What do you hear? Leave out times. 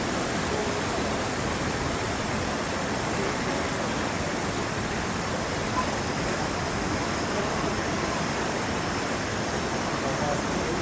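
Steady outdoor background hiss with faint, indistinct voices of people talking in the background.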